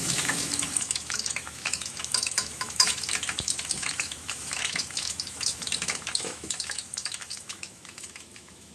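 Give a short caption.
Batter-coated shiso leaves deep-frying as tempura in hot oil.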